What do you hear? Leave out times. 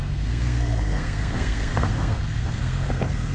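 A 600cc inline-four sport bike running at low revs.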